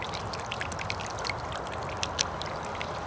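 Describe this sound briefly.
Steady trickle of running water, with many small irregular drips and clicks over it.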